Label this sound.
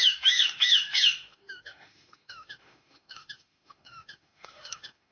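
parakeet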